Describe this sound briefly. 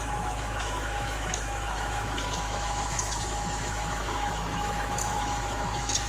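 Zetor 7745 tractor's four-cylinder diesel engine running steadily under load, pulling a three-furrow reversible plough, with a steady high whine over the engine note.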